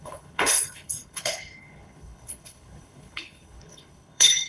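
Metal spoon and fork clinking and tapping against a plate and bowl while eating: a few scattered clinks, some with a brief ringing tone, the loudest near the end.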